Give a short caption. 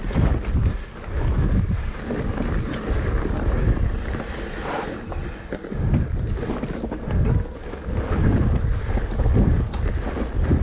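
Wind buffeting the microphone: a loud, uneven low rumble that rises and falls with the gusts.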